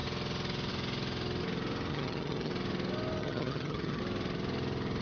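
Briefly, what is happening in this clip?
Motorized outrigger boat's engine running steadily at a constant speed.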